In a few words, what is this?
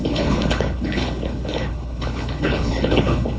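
cat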